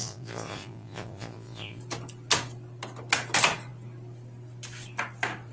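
Plastic clicks and knocks of ink cartridges being unclipped and pulled out of the carriage of an HP Deskjet Plus Ink Advantage 6475 printer, the loudest clicks about halfway through, over a steady low hum.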